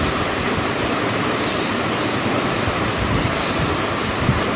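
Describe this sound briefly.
Graphite 3B drawing pencil scratching on sketchbook paper as strokes are drawn, over a steady hiss.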